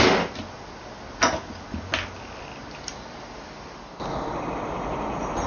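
Hollow knocks and a short scraping rustle inside a tire as a rubber mushroom plug is pulled up against the tire's inner liner: a sharp knock with a half-second scrape at the start, then three lighter knocks over the next few seconds. About two-thirds of the way through, the sound switches abruptly to a steady outdoor background hiss.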